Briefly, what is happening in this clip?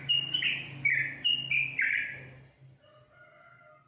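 Yellow-vented bulbul (trucukan) singing.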